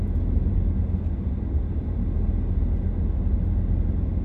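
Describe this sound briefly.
Car driving slowly on a dirt road, heard from inside the cabin: a steady low rumble of engine and tyres, with a few light clicks or rattles here and there.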